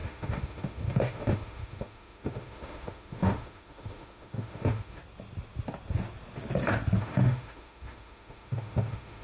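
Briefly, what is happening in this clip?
Golden retriever tearing at an empty cardboard Kleenex tissue box with its mouth and paws: irregular crinkling, ripping and knocks of the box.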